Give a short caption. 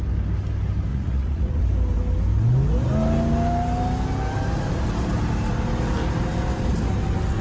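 Ram TRX's supercharged 6.2-litre Hemi V8, fitted with an S&B cold-air intake, heard from inside the cab under hard acceleration.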